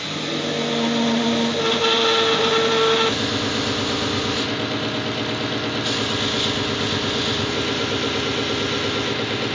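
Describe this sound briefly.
Belt grinder running under load as a metal mace handle is pressed against the belt, its level rising and falling with the pressure.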